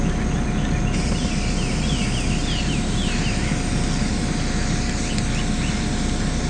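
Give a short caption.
Aerosol can of traffic marking paint spraying in long hissing bursts with short pauses between them, as the numbers are sprayed through a stencil.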